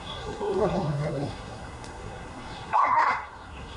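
Dogs vocalising during play: a wavering, pitch-sliding dog sound for about the first second and a half, then two short loud barks close together about three seconds in.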